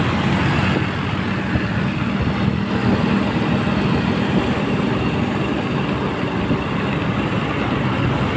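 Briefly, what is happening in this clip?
Motorcycle riding through city traffic, its engine and road noise heard from the rider's seat, with wind buffeting the microphone.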